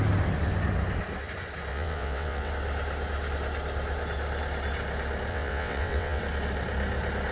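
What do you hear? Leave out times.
2004 Bobcat S300 skid steer's turbo diesel engine running steadily as the machine drives and works its lift arms, the engine note swelling and dipping under load. Three brief sharp knocks stand out along the way.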